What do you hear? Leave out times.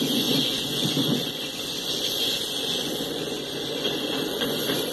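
Steel wheels of loaded freight hopper cars rolling over the rails: a steady rolling noise with a high hiss and squeal from the wheels.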